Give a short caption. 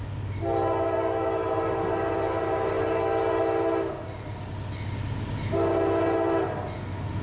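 Norfolk Southern GE AC44C6M diesel locomotive sounding its horn.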